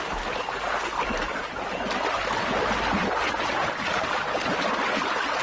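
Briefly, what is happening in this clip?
Water splashing and churning as two male American alligators fight.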